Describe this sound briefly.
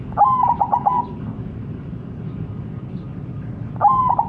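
White zebra dove (perkutut) cooing.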